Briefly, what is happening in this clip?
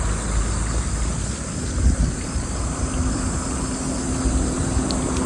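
Insects chirping in a steady high-pitched, fast-pulsing trill over a low rumble.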